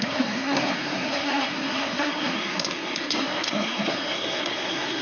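A steady mechanical hum with a wavering drone and a thin high whine, starting and stopping abruptly. About three seconds in, a few light metallic clicks come as a tool works at the blade fastening on a metal slicing disc.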